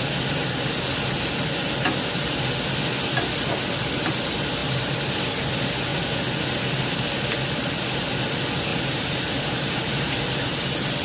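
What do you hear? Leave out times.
Pork belly strips frying in a pan: a steady sizzle, with a few light clicks as kitchen scissors snip the meat in the pan.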